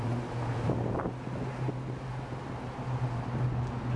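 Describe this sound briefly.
Freight train of tank cars rolling past on elevated track: a steady low rumble and hum from wheels on the rails, with scattered clanks as the wheels pass over rail joints.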